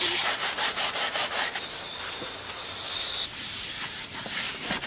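A cloth scrubbing the hull of an inflatable dinghy in quick back-and-forth strokes, about five a second, wiping off marine growth. The strokes ease off about two seconds in.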